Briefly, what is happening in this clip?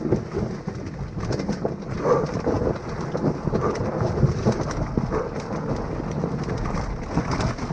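Dirt bike coasting down a loose rocky trail.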